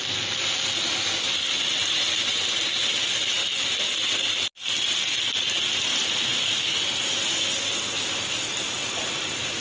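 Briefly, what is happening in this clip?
Tomato and green-chilli masala with fish steaks sizzling in a frying pan as it cooks down with a little water.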